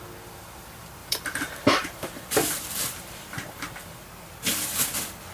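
Paper and crafting tools being handled: a few short scratchy rustles and clicks, starting about one and a half seconds in.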